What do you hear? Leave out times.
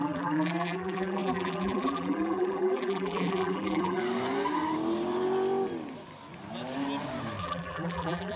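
Drift cars at full throttle: engines revving up and down again and again over the screech of sliding tyres.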